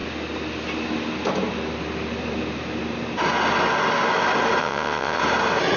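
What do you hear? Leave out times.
Kitchen equipment: a steady hum.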